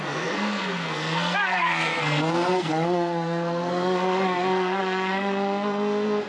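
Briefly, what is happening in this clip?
Race car engine at high revs on a hill-climb run.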